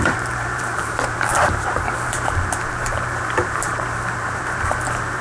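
Shrink-wrap cellophane on a trading-card box crackling and crinkling in scattered light clicks as it is peeled off by hand.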